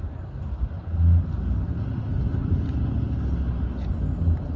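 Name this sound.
school bus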